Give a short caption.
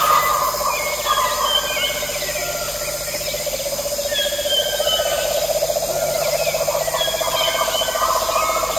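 Wildlife documentary ambience played through a TV speaker.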